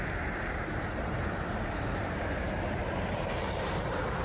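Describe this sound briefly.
Steady low traffic and outdoor street noise.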